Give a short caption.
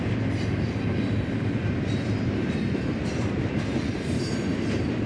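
Freight train cars rolling past loudly: a steady rumble of steel wheels on rail with repeated clicks over the rail joints.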